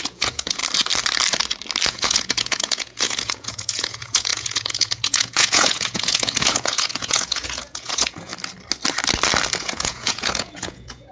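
Foil wrapper of a Panini football trading-card pack crinkling and tearing as it is opened by hand, a dense run of crackles with the loudest about nine seconds in.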